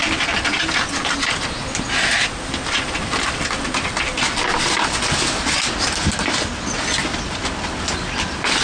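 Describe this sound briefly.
Green leaves rustling and crinkling as they are handled and pressed flat by hand, with many scattered small clicks and crackles.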